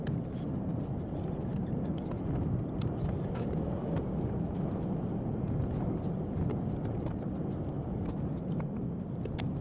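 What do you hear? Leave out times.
Car driving on a winding mountain road: a steady low rumble of engine and tyres.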